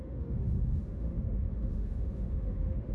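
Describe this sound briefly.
Steady low rumble of a car driving at an even speed, mostly tyre and road noise with the engine underneath, as picked up by a dashcam.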